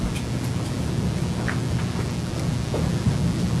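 Loud, steady rumbling hiss with a low hum, with no speech over it: noise on the courtroom microphone feed, which is giving sound trouble.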